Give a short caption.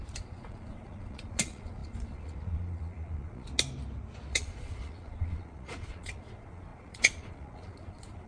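Scissors snipping through succulent stems as cuttings are taken.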